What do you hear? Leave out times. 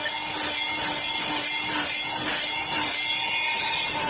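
Hand-held electric multi-tool running steadily.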